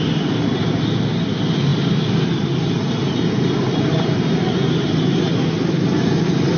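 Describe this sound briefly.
Steady low outdoor background rumble.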